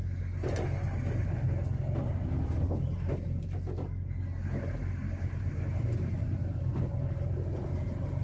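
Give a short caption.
Truck engine running steadily, heard from inside the cab as a low drone while the truck drives slowly, with scattered short knocks and rattles.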